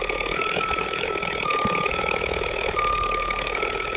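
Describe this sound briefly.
Baby Lock Intuition embroidery machine stitching out a design, sped up to triple speed.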